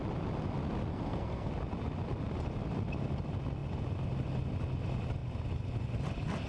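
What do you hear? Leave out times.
Dragster engine winding down after a pass.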